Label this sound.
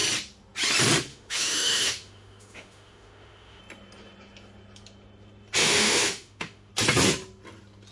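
cordless drill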